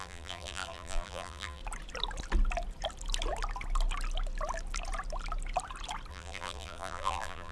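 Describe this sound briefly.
Running water trickling and bubbling steadily, with many small gurgles over a low rumble.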